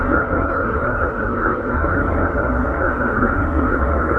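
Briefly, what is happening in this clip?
Uranus's radio emissions turned into sound.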